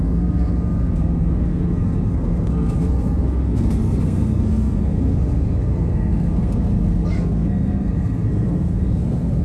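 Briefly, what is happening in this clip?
Airbus A320's jet engines at takeoff thrust, heard from inside the cabin through the takeoff roll and climb-out.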